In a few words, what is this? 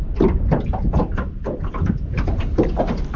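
taps and wind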